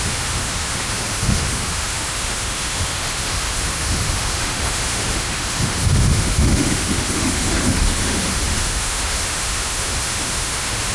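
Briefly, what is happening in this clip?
Steady, heavy rainfall.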